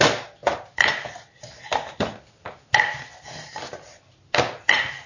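Rolling pin rolling out dough on a metal worktop, knocking against the metal sheet in a series of irregular knocks, several with a short metallic ring.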